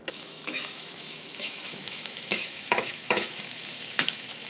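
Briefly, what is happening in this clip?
Sliced onion, bell pepper and garlic sizzling steadily in margarine in a stainless steel skillet, sautéing until soft. A slotted spatula scrapes and knocks against the pan now and then as the vegetables are stirred.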